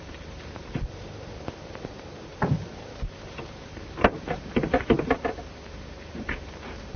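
Scattered knocks and clicks over the steady hiss of an old film soundtrack, with a quick run of them about four to five and a half seconds in and another cluster near the end.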